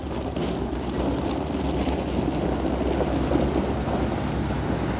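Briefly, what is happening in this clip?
Volvo A40D articulated dump truck's six-cylinder diesel engine running steadily as the truck drives, with the rumble and crunch of its large tyres rolling over gravel.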